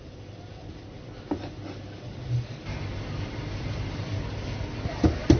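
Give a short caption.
Cleaver chopping marinated goose on a plastic cutting board.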